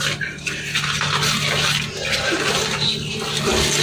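Thin sheets of warqa (pastilla pastry) rustling and crackling softly as they are peeled apart by hand.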